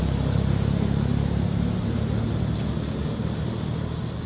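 A low, steady engine hum that slowly fades, with a steady high-pitched hiss behind it.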